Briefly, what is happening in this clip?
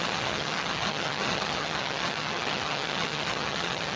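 Steady, even rushing noise with no rhythm or pitch, unchanging throughout.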